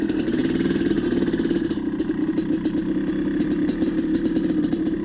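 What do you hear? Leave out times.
Maico 700 dirt bike's big single-cylinder two-stroke engine running under riding load, revving up and down as the rider works the throttle on a trail, heard from a mount on the bike.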